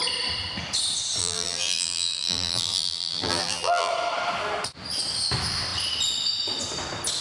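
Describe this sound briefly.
Live sound of an indoor basketball game: a basketball bouncing on the hardwood court and players' voices, echoing in a large gym.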